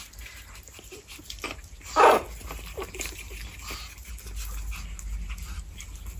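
Pug puppies moving about on a wooden floor, with light clicks and scuffles and one short puppy cry about one and a half seconds in.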